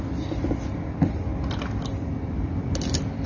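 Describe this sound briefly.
Steel balls clicking against the steel ball nut and worm shaft of a recirculating-ball power steering gear as they are fed in one at a time.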